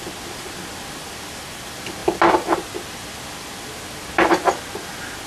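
Two short clusters of clicks and knocks, about two and a half and four and a half seconds in, each with a brief ring: handling noise as a hand works the oscillator's coarse-tuning potentiometer among the bench gear.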